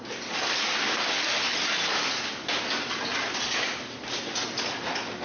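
Foil emergency blanket crinkling and rustling: a dense crackle of many small clicks that sets in about half a second in and swells and fades.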